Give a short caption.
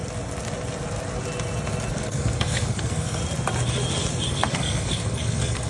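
Fried rice sizzling on a large flat griddle while a metal spatula scrapes, taps and stirs it against the hot surface.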